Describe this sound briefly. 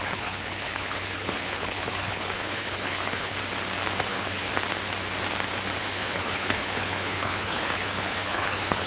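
Steady hiss and scattered crackle of a worn optical film soundtrack, with a low constant hum underneath; no other sound stands out.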